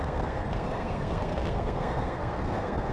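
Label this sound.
wind noise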